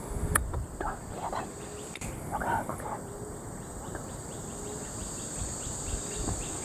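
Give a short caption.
Plantation insects.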